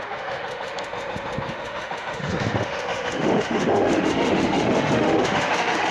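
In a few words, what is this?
tractor engine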